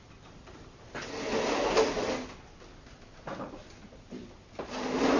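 A long wooden crate being handled, making two drawn-out scraping sounds a few seconds apart; the second one, near the end, is the louder.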